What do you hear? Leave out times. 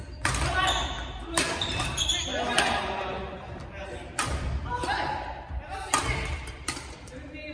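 Badminton rackets striking shuttlecocks in quick, irregular succession during a shuttle-feeding (knock) drill, each hit a sharp crack that echoes around a large gym hall.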